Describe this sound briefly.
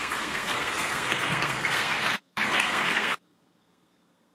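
The last orchestral chord of an opera aria recording dies away.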